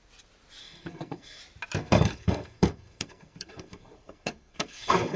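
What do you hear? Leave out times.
Metal parts of an LCD monitor's stand hinge clicking, knocking and scraping as they are worked apart by hand on a metal table.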